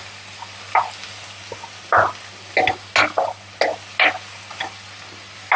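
Wooden spoon stirring sliced courgettes and broccoli in a frying pan: a string of irregular short knocks and scrapes against the pan.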